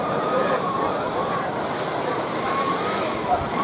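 Steady outdoor background noise with faint, distant voices and a single short knock about three and a half seconds in.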